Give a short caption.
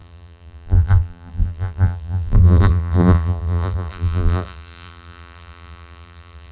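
Close handling noise.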